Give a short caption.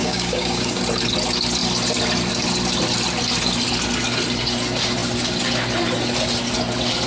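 Aquarium filter running: a steady trickle of water over a low hum.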